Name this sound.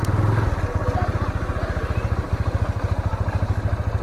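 motorcycle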